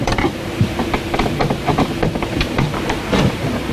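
Irregular light clicks and taps of a screwdriver and wires being worked at a hot tub control box's terminals, several a second, over a faint steady hum.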